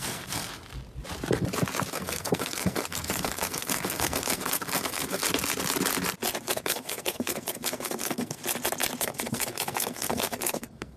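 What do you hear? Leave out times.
Hands squeezing and pressing slime in a bowl.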